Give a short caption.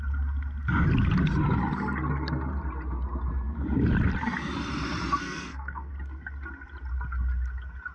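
A scuba diver breathing through a regulator underwater: about four breaths, each a loud rush of hissing and bubbling. Between the breaths come a run of short clicks.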